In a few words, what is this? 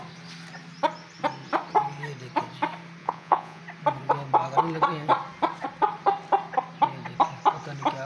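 chicken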